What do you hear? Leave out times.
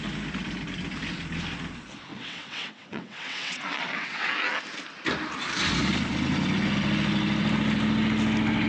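A car engine is started.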